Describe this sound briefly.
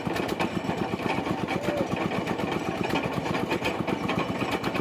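An engine running steadily, with rapid even firing.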